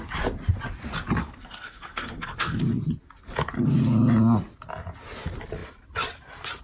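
Schnauzers play-fighting: two low growls about two and a half and three and a half seconds in, the second longer and louder, among panting and the scuffle of paws on carpet.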